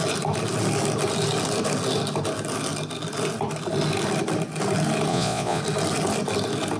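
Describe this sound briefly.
Hand-cranked drum carder turning, its wire-toothed drums combing cotton fibres with a continuous dry rustle.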